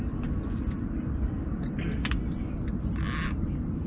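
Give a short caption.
A steady low rumble of open-air noise.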